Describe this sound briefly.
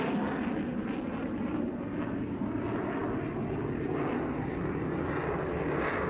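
The .45-size glow engine of a radio-controlled Super Chipmunk 45 model airplane buzzing in flight. Its pitch wavers up and down as the plane manoeuvres.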